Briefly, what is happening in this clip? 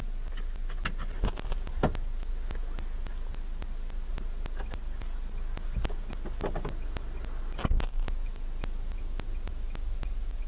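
Steady low hum and throb of a stopped car's idling engine, heard from inside the cabin.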